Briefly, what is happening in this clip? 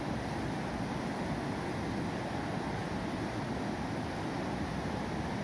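Large waterfall in flood: a steady, loud rush of heavy muddy river water pouring over a wide rock ledge.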